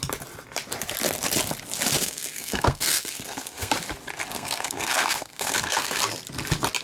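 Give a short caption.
Foil trading-card packs being torn open by hand, their wrappers crinkling and crumpling in irregular bursts.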